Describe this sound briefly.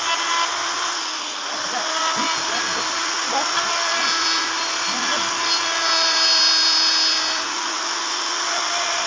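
Makita electric router running with a steady high whine as its bit cuts grooves into a wooden panel.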